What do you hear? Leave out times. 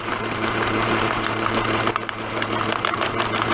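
Homemade model jaw crusher running: its electric motor and belt drive hum steadily, with rapid sharp cracking and clatter as pebbles are broken between the jaws.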